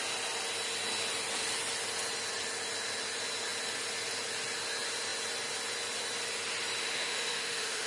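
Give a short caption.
Three Bissell upright vacuums (a PowerLifter and two PowerForces) running together, their taped-together hoses sucking up a pile of small plastic debris: a steady motor drone with a thin high whine over it.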